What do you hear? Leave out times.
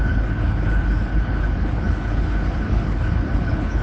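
Diesel locomotive hauling a freight train of tank wagons as it approaches: a deep engine rumble growing steadily louder, with a steady high whine over it.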